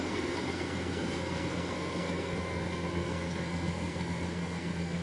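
Rice combine harvester running steadily as it cuts and threshes, its engine and machinery making a constant, even hum with a steady low tone.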